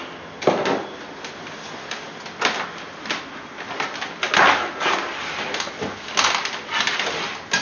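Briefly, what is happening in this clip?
Handling noises: irregular knocks and clicks with clothing rustle as a camcorder's cable is unplugged and gathered up on a tabletop.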